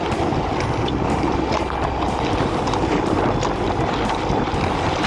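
Motorcycle being ridden: engine running steadily under road noise, with wind rushing over the microphone.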